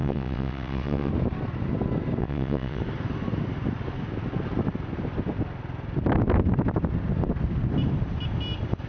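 Road traffic rumbling steadily, swelling louder for a moment about six and a half seconds in, with a few quick horn toots near the end.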